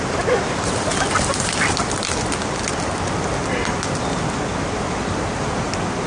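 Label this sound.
cooking pot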